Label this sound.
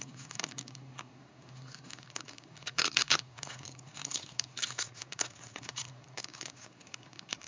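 plastic bag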